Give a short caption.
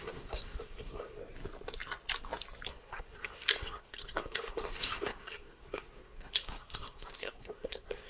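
Close-miked chewing and wet mouth sounds of someone eating spicy snails: irregular short clicks, smacks and crunchy bites.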